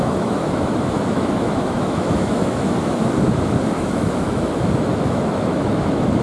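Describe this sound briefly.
North Sea surf breaking and washing up a sandy beach in a steady, continuous roar, with wind buffeting the microphone.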